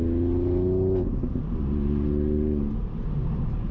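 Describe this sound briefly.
Ford Fiesta ST Mk8's turbocharged 1.5-litre three-cylinder engine through a Scorpion valved cat-back exhaust with the GPF deleted, heard from inside the cabin. It accelerates hard through two gears, rising in pitch, with a break and a short sharp crack at each upshift. After a brief pull in the next gear it eases off to a steady low rumble for the rest.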